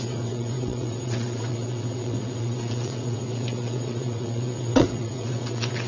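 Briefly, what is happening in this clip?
A steady low electric hum.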